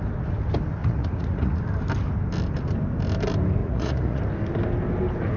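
Steady low rumble of wind and water around a small fishing boat, with a few light clicks and taps. A faint hum comes in about three and a half seconds in.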